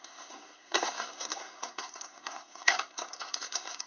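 Clear plastic toy packaging crinkling and crackling in quick irregular clicks as a knife cuts the tape holding the parts into the box, starting about a second in.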